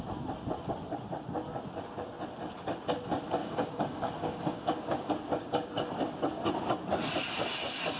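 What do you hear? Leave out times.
Steam railmotor's small steam engine working, with a regular beat of exhaust chuffs.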